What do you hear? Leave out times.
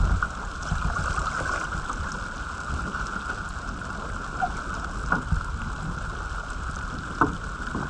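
A sailing dinghy under way: wind buffeting the microphone in uneven gusts over the wash of water along the hull, with scattered small taps and splashes.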